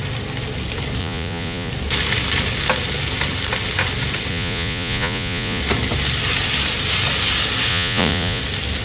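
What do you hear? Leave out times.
Chopped onions sizzling in oil in a non-stick frying pan and being stirred with a spatula. The sizzle starts softly.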